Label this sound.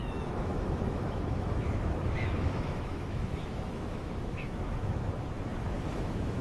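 seabird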